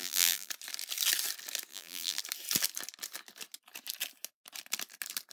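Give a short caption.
A 2016-17 NBA Hoops trading card pack's shiny plastic wrapper being torn open and crinkled by hand.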